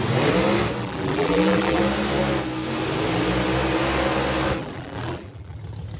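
Drag-racing car's engine at full throttle, accelerating hard. Its pitch climbs and drops back at each of about three gear shifts, and it falls away about five seconds in.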